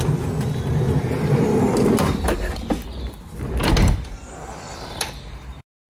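Sliding side door of a VW California campervan rolled along its track with a steady low rumble, a sharp clack partway through, then slammed shut with a heavy thud about four seconds in; the sound cuts off suddenly near the end.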